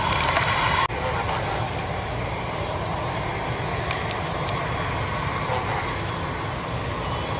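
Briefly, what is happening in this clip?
Jet airliner engines running at taxi idle, a steady whine over a low rumble: first a McDonnell Douglas MD-80's rear-mounted Pratt & Whitney JT8D turbofans.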